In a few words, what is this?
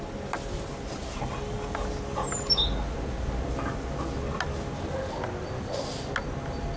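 outdoor ambience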